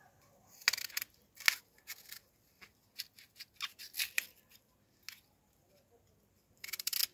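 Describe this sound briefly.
Kitchen knife cutting small, firm apples into quarters: irregular crisp crunches and snaps as the blade goes through the fruit.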